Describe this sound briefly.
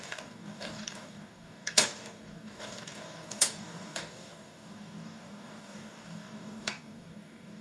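Irregular sharp clicks and knocks, about ten loud ones among smaller ticks, from hard plastic and metal parts and tools being handled while a VCR is taken apart, over a faint steady low hum.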